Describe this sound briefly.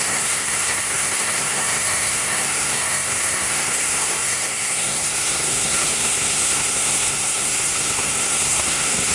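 Aster BR 52 live-steam model locomotive running with its wheels spinning on a roller stand: a loud, steady hiss of steam over a mechanical running noise.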